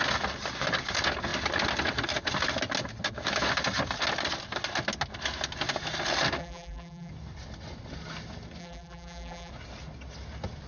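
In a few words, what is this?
packaging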